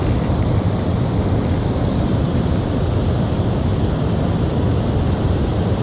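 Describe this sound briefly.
Steady rush of water pouring over a low dam spillway.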